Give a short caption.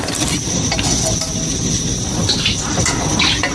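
Kitchen work sounds: a steady hum and hiss with scattered light clinks and knocks of utensils and cookware.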